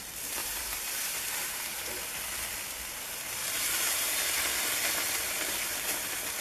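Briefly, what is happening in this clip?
Meat sizzling on a barbecue grill grate: a steady high hiss of fat frying with scattered sharp pops and crackles.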